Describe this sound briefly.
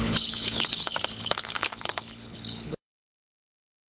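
A steady low hum.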